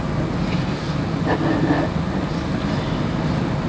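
Motorized rotating display turntable running with a steady low hum.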